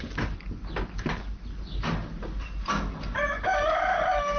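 A few sharp clicks, then about three seconds in a rooster crows: one long call held at a steady pitch.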